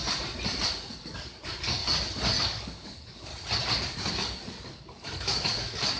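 A freight train's container flatcars rolling past, their wheels clattering over the rail joints in paired beats about every two seconds, with a high metallic ring in each clatter.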